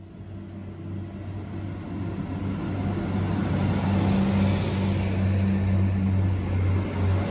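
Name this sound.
diesel train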